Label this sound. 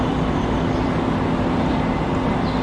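house sparrow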